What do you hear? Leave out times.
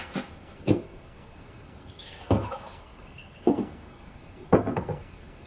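Footsteps on a hard floor.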